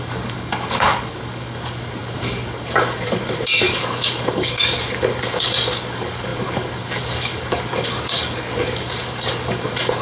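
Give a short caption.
Covered stainless pan of crab in coconut milk simmering on a glass-top electric stove, with irregular sharp clicks and light taps of the lid and the bubbling contents over a steady low hum.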